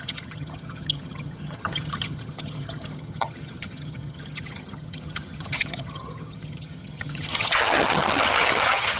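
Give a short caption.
A person wading and crawling through wet mud and shallow water: splashing, sloshing and squelching. It starts quietly with scattered small clicks.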